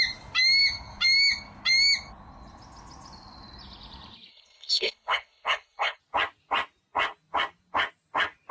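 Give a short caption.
Animal calls.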